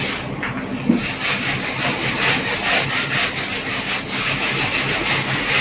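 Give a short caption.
A hand-held eraser wiped back and forth across a whiteboard.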